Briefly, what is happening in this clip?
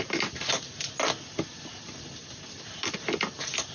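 Dice clattering into a padded leather dice tray, between stretches of a marker scribbling on paper and taps on calculator keys, played fast-forward.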